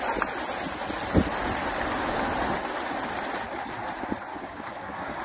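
Steady rushing whir of a large flock of racing pigeons' wings as the released birds fly off, slowly fading. There is a short soft knock about a second in.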